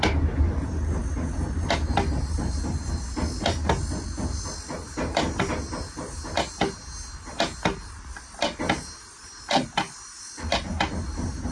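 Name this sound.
keypad button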